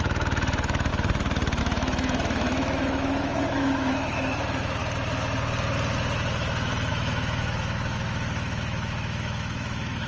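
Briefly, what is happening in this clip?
Thai-built 'Singto Thong' (Golden Lion) tractor's engine running steadily under load in first gear while its slasher mower cuts through thick, tall grass.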